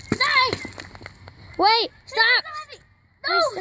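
Young girls' high-pitched voices in a handful of short exclamations, with a single sharp knock just after it begins.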